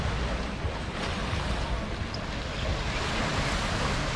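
Sea surf washing onto the shore in a steady rush, with wind buffeting the microphone as a low rumble.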